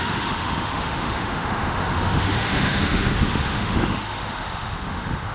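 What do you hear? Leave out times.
Road traffic on a wide multi-lane road: a steady wash of car and tyre noise.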